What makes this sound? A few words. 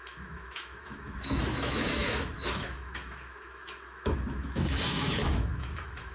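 cordless drill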